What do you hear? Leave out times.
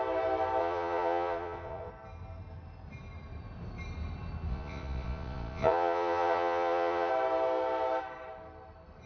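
CSX GP40-2 diesel locomotive's multi-note air horn sounding the grade-crossing signal: two long blasts, a short one and a final long one.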